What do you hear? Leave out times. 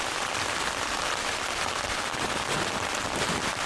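Steady rain falling, a dense patter of drops on surfaces.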